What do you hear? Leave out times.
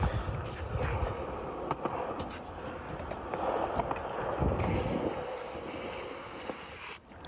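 WCMX wheelchair's hard wheels and small casters rolling over skatepark concrete.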